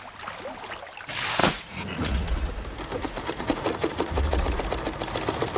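A short rush of noise about a second in, then a vintage sewing machine running fast, its needle mechanism making a rapid, even rattle, over a low rumble.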